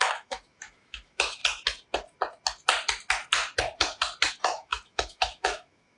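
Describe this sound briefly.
Silicone spatula pressing and patting soft potato dough flat on a wooden cutting board.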